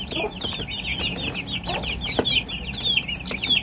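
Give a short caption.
A flock of young chickens peeping nonstop.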